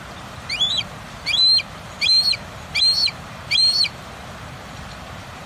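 Red-shouldered hawk calling: a series of five loud calls about three quarters of a second apart, each lasting well under half a second and sliding up in pitch at the start, the first one softer than the rest.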